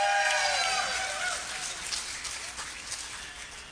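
Audience cheering and applauding: loud voices calling out together at the start, then the clapping dies away.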